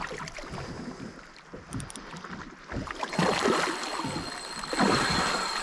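A large hooked pike thrashing at the surface, splashing water in two bursts about three and a half and five seconds in.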